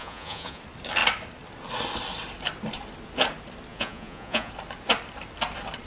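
Close-up chewing of a mouthful of grilled enoki mushrooms: wet mouth clicks and smacks about twice a second, with a longer, noisier smack about one and a half seconds in.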